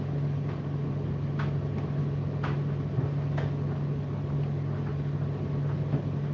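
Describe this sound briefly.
Indesit IDC8T3 condenser tumble dryer running: a steady low motor hum over the even noise of the turning drum and fan.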